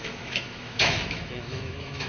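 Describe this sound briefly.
Crane truck's engine running steadily to drive its hydraulic knuckle-boom crane, with scattered knocks and clatter of the steel block grab and concrete blocks.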